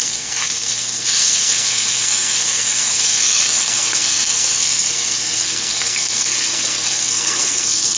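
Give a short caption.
Pork chops sizzling steadily in a frying pan.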